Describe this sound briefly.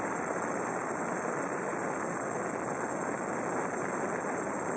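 GAUI QuadFlyer 330X quadcopter's electric motors and propellers running steadily in flight, heard from the craft's own onboard camera, with wind on the microphone.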